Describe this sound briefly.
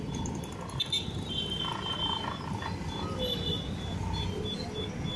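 Bus running through town traffic, heard from inside the cabin: a steady engine and road rumble with rattling.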